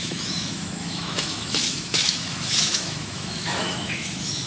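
Leafy undergrowth rustling and snapping as it is pulled by hand, in several short crackly bursts.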